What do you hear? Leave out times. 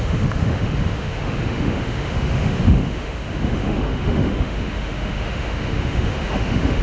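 Highway traffic passing.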